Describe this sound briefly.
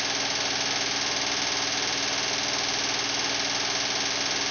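Beko WTK104121W front-loading washing machine giving off a constant mechanical hum and hiss while its drum is at rest, with no change from start to end.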